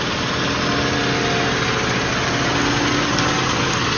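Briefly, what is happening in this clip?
Diesel engine of a heavily overloaded multi-axle lorry labouring up a steep hairpin bend, its pitch wavering as it pulls, getting steadily louder as the truck draws near.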